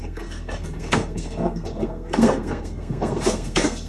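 A child sipping a fizzy drink through a straw and swallowing, with scattered small clicks, knocks and rustles as she moves.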